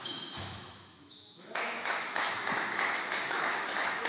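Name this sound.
table tennis ball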